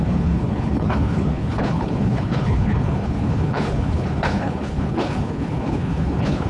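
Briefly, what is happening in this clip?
Passenger train running on the track: wheels clacking irregularly over rail joints and points, over a steady low rumble.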